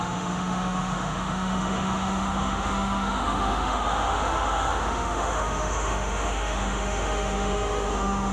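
Class S14 diesel multiple unit passing slowly and close by: the power car's diesel engine runs with a steady hum over a low rumble of wheels on rail, and the rumble grows about one and a half seconds in as the power car comes alongside.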